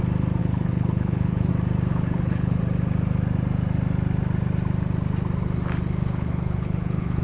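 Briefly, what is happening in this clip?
Toyota GR Yaris's 1.6-litre turbocharged three-cylinder engine idling with a steady low hum.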